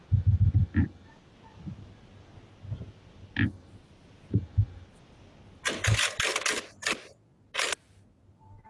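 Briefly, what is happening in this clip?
Irregular clicks and soft low thumps from a computer's mouse and keyboard picked up by a desk microphone.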